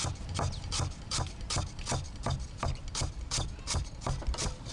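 Cleaver slicing lemongrass on a wooden chopping block: quick, even knocks of the blade on the wood, about five a second.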